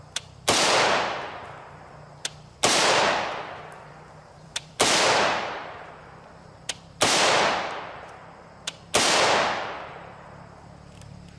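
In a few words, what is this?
rifle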